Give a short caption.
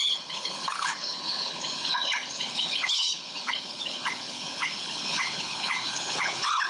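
Recorded bird calls played loudly through a pair of horn-loaded treble drivers during a sound test. The sound is shrill and dense.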